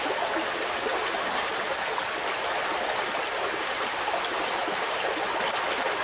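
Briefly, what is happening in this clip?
Shallow stream running over a riffle of rocks and fallen branches: a steady rush of water that grows slowly louder.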